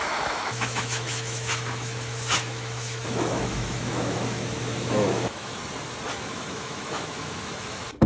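Dog grooming blow dryer running with a steady rushing hiss as it blows through a dog's long wet coat, then switching off abruptly near the end.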